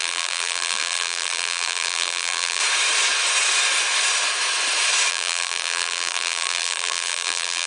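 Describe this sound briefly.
Steam hissing hard from the safety valve of a coal-fired 0-6-2 tank engine built by Exmoor Steam Railway, blowing off while the locomotive stands.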